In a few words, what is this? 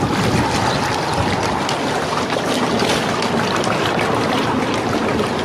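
motor boat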